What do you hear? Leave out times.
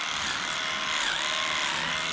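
Dairy barn ambience: Holstein cattle calling over a steady mechanical hum.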